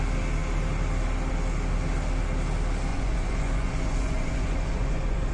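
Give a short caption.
Volvo EC950E crawler excavator's diesel engine running steadily under load with a hydraulic whine.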